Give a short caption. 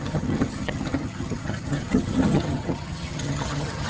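Vehicle engine running steadily at low revs.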